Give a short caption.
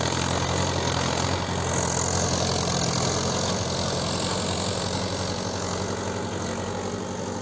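Mahindra Yuvo Tech+ tractor's diesel engine running steadily under load as it pulls a three-bottom mouldboard plough.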